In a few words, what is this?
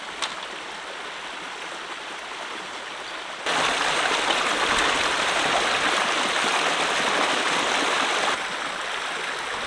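stream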